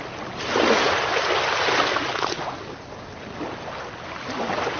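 Sea water washing in swells, a noisy rush that builds about a second in and eases off past the middle.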